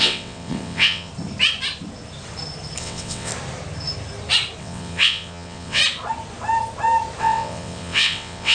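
Birds chirping: short, high, downward-sliding chirps repeating every half second or so, with a run of four lower, evenly spaced calls past the middle.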